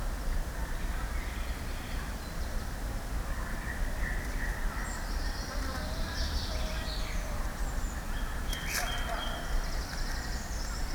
Soundscapes > Nature
Dendrophone is a site-specific sound installation by Peter Batchelor located in Alice Holt Forest, Surrey, UK, that transforms local environmental data into immersive sound textures. These recordings are made directly from the installation’s multichannel output and capture both its generative soundscape and the ambient natural environment. The sounds respond in real-time to three key ecological variables: • Humidity – represented sonically by dry, crackling textures or damp, flowing ones depending on forest moisture levels. • Sunlight energy – conveyed through shifting hissing sounds, juddery when photosynthetic activity is high, smoother when it's low. • Carbon dioxide levels – expressed through breathing-like sounds: long and steady when uptake is high, shorter and erratic when it's reduced. The installation runs on a DIY multichannel system based on Raspberry Pi Zero microcomputers and low-energy amplifiers.